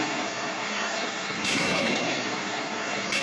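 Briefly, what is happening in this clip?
CNC hydraulic forging hammer striking red-hot steel scissor blanks.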